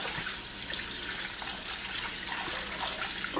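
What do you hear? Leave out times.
Kitchen tap running into a plastic bowl of raw chicken pieces, with water splashing as a hand rubs and turns the pieces under the stream.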